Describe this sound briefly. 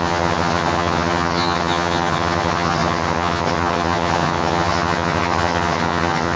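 Outdoor background: a steady, even hiss with faint, scattered high bird chirps.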